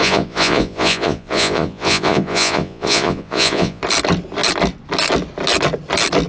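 Socket ratchet clicking in quick repeated strokes, about three a second. It is doing up the handbrake cable adjusting nut to take up slack in the new cable.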